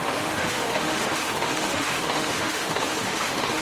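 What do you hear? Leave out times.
1991 Heidelberg GTO-VP 52+ multi-unit sheet-fed offset press running: a steady, fast mechanical clatter with a faint steady high tone under it.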